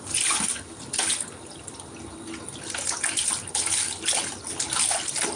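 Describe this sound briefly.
Water splashing and sloshing in a plastic tub as a wet animal is scrubbed by hand, with a hand-held shower hose running into the water.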